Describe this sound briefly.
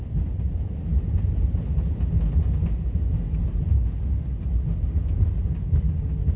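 Steady low rumble inside the cabin of an Airbus A320neo rolling along the runway after landing, with a few faint knocks.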